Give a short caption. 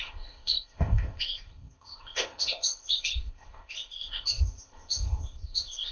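A pair of zebra finches calling over and over with short, nasal, horn-like beeps, with a few brief pauses.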